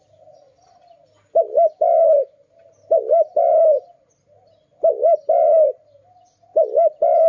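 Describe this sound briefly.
Spotted dove cooing loudly and repeatedly.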